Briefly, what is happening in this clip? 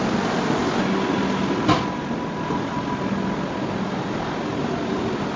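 Indian Railways passenger train rolling slowly past the platform as it departs, a steady rumble of coaches and wheels with a faint thin whine.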